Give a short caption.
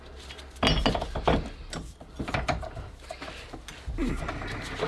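Metal tool clatter.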